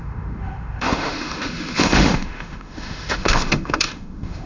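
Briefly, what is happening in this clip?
Gear being handled at an open car, with rustling and a few sharp clicks.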